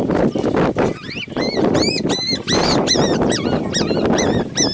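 Young puppies squealing and whining while one is bottle-fed: a quick run of short, high squeaks that rise and fall, about three a second from about one and a half seconds in, over a loud rough noise.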